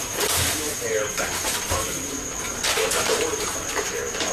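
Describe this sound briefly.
Baseball card packs and cards being handled at a table.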